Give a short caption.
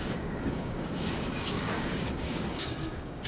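Hands working a large mass of nan dough on a floured wooden board, pressing it out and tearing off pieces to portion it into balls. It makes a steady rubbing and patting sound with a few soft knocks.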